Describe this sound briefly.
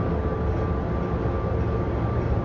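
Airport underground people-mover train running through its tunnel, heard from inside the car: a steady rumble and rushing noise with a steady high whine over it.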